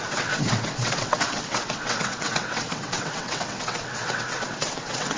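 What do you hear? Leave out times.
Massage percussion (tapotement): a line of people striking with their hands on the shoulders of the person in front, making a fast, steady patter of many light slaps on cloth-covered shoulders.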